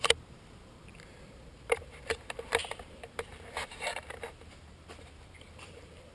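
Irregular light clicks and taps from a handheld camera being handled and carried: one sharp click just after the start, then a scattered run of taps from about two to four and a half seconds in, over a faint steady hum.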